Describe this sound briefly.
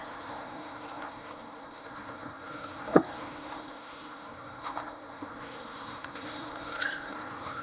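Birds calling over a steady high-pitched insect drone.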